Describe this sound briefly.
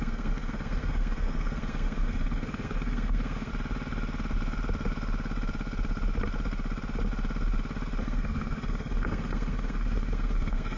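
Dirt bike engine running steadily at low speed, heard close from a helmet-mounted camera, with a heavy low rumble and a few knocks from the bumpy track.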